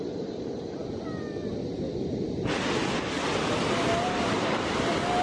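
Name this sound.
waterfall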